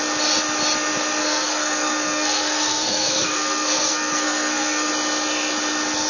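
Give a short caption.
2x72 belt grinder running steadily as an 80CrV2 steel blade blank is pressed against the belt to grind its profile; faint, an even hiss with a steady low hum.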